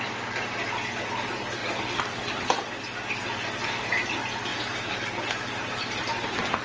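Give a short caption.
Steady running and bubbling water from a fish pond's circulation and aeration, with a steady low hum underneath. A few brief clicks stand out over it.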